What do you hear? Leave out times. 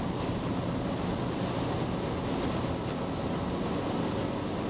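Steady road noise of a car driving at highway speed, heard from inside: tyre rumble and engine drone.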